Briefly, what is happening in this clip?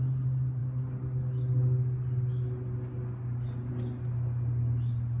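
Steady low hum with faint short high chirps scattered over it.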